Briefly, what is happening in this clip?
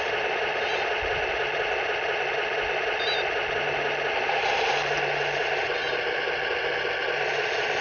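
Small electric gear motors of a 1:16 RC recovery tank model's crane whining steadily as it lifts a jeep, with a low hum that rises and falls and a few sharp clicks.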